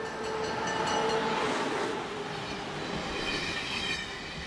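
Amtrak HHP-8 electric locomotive and its stainless-steel passenger cars passing close at speed: a loud, steady rush of wheels on rail and air. High thin ringing tones come in after about three seconds as the cars go by.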